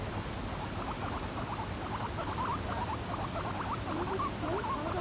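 Guinea pigs making faint, soft squeaks: many short calls in quick succession, with a few lower, gliding calls about three and a half seconds in.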